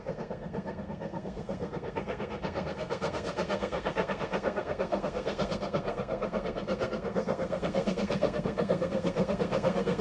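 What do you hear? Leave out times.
A 0-8-0 steam locomotive working a passenger train, its exhaust beats and running noise growing steadily louder as it approaches.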